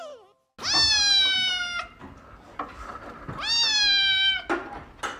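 Kitten meowing loudly twice, each a long high call of about a second that falls slightly in pitch.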